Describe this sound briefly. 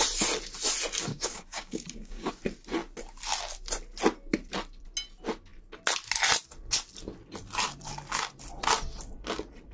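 Close-miked crunching and chewing of deep-fried breaded shrimp: dense, irregular crackles of the crisp fried crust with each bite and chew.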